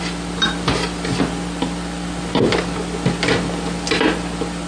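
Irregular small clicks and taps of a hand tool working inside a KitchenAid 3B mixer's motor housing, prying the retaining clip off a brush holder.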